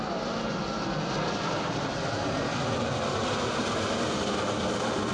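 Jet aircraft flying over: a formation of a large jet and two fighter jets gives a steady jet-engine noise that slowly grows louder as it approaches.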